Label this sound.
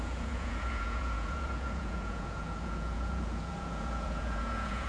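train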